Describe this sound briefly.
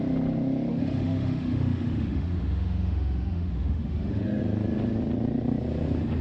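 Kawasaki Ninja 400's parallel-twin engine pulling away and shifting through the gears: its pitch climbs and falls back several times.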